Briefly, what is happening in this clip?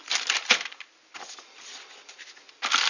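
Clear plastic bag holding a charger and cables crinkling as it is handled, in short irregular crackles.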